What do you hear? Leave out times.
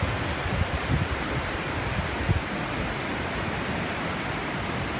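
Whitewater rapids rushing steadily over granite boulders, a constant full hiss and roar of churning water.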